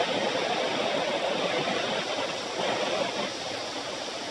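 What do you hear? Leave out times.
Steady rushing wind noise on the microphone together with tyre noise, from a bicycle moving fast downhill on an asphalt road.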